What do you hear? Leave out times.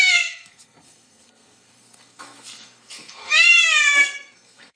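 Domestic cats meowing over several short clips. First come a few spaced meows.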